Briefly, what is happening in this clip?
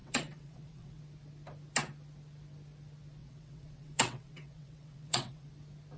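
Knob on a bench signal generator being turned, giving five sharp clicks at uneven intervals with a few fainter ticks between, over a steady low hum.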